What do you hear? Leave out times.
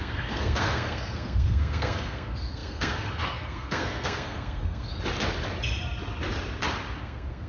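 Squash rally.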